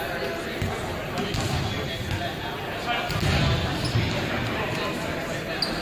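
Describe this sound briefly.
Indistinct chatter echoing around a large gymnasium, with scattered sharp thuds and knocks.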